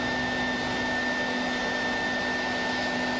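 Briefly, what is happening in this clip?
CNC router with automatic tool changer running: a steady high-pitched spindle whine over motor noise.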